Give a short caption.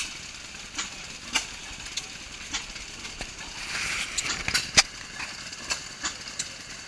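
Large twin-flywheel stationary engine running slowly while driving a water pump.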